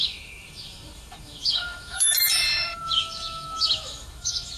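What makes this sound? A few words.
rooster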